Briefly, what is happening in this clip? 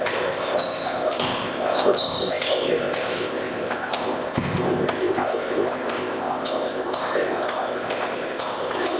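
Table tennis balls clicking on bats and tables at several tables at once, in irregular light ticks, over a steady murmur of voices in a large hall.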